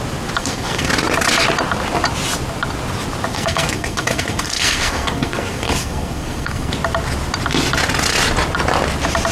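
Pages of an old magazine being turned and handled: soft paper swishes, three or four of them, with small crackling clicks in between.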